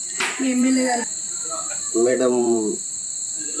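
Crickets calling in a steady, high-pitched chorus that never lets up, with a voice speaking briefly twice over it.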